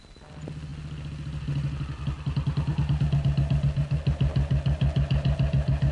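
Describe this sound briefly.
Birds chirping in short clusters of quick, high, falling whistles with quiet gaps between them.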